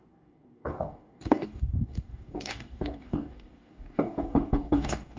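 Irregular footsteps and handling knocks from a handheld camera being carried down a hallway toward a door.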